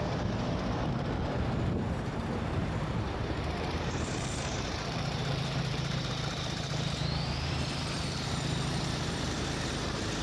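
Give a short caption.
Steady road traffic: cars, vans and trucks driving past on a wide multi-lane city street, with a continuous hum of engines and tyres.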